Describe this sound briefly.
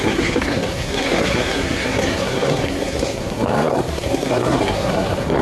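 Wind buffeting the microphone while a bike runs fast down a rough, stony track, its tyres rumbling and the bike rattling over bumps.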